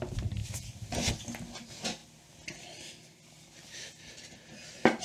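A person moving and sitting down at a desk: rustling and low shuffling, a few light clicks, then one sharp knock near the end.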